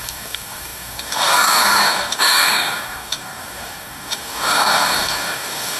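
A person taking two long breaths, about three seconds apart, over a clock ticking softly about once a second.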